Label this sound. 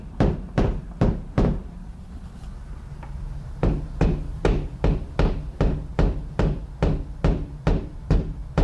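hammer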